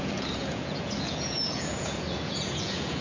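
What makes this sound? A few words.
tarp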